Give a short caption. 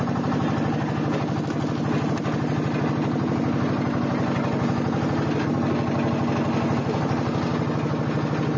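Engine driving a hydraulic log splitter's pump, running steadily with a regular pulsing beat.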